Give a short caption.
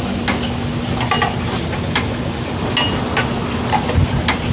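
Scattered metallic clinks and knocks of hand tools and parts on a truck engine during a filter change.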